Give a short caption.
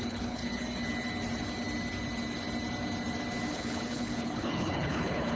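Twin-screw PVC corrugated pipe production line running: a steady mechanical drone with a low hum and a thin high whine.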